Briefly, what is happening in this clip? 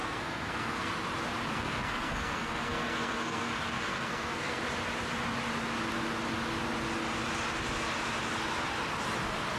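Boeing 747 freighter's four jet engines running on the runway, a steady loud rush of engine noise with several held humming tones.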